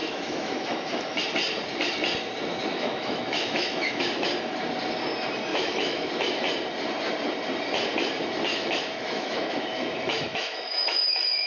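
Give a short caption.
Electric commuter train running into a station.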